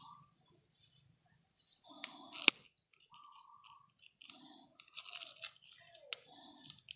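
Close handling noise as pliers work a lure's hook out of a snakehead's mouth held in a metal lip grip, with a few sharp metallic clicks, the loudest nearly three seconds in.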